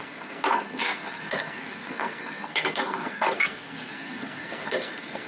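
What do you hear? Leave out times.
Steel spoon scraping and clicking against an aluminium pot as grated carrot halwa is stirred, in irregular strokes, over a steady sizzle of the carrots frying in ghee. The milk has cooked off, and cashews are being mixed in.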